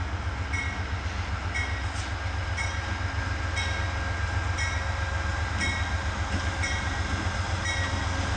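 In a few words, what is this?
train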